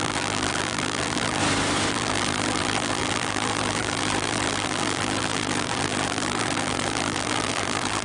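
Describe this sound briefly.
An 18 hp diesel engine driving a multi-blade plastic grinder, running steadily: an even hum with a constant hiss over it, unchanging throughout.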